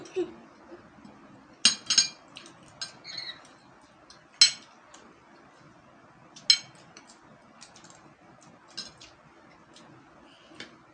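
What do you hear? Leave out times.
Spoons clinking and scraping against plates during a meal.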